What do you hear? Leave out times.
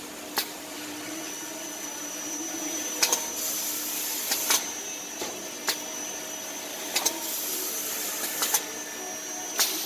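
Automatic maxi roll paper-cutting band saw machine running: a steady mechanical hum.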